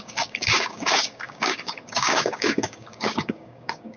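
Foil trading-card pack wrapper crinkling and tearing as hands rip it open, in quick irregular bursts for about three seconds, followed by a few faint clicks near the end.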